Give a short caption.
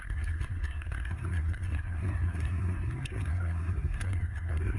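Steady low rumble of wind and road vibration on a seat-post-mounted GoPro Hero 2 as a bicycle rolls along the road.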